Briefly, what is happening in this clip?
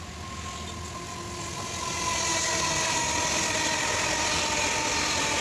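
Whoosh KCIC400AF high-speed electric train passing close by.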